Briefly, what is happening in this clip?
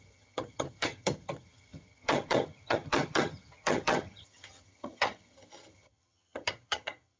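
Hammer blows on wood.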